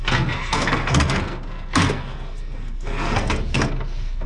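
Knocks and clatters of scrap items being picked up and handled, about seven short hits spread irregularly over the few seconds, over a steady low rumble.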